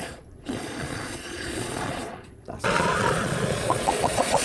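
Water running from a garden hose nozzle into a plastic poultry drinker, with two short breaks and louder after about three seconds. Near the end a hen clucks in a quick, even series.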